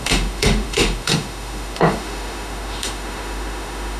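Wire whisk beating waffle batter in a glass bowl, clicking against the bowl about three times a second. The beating stops about a second in, followed by two single taps a second apart.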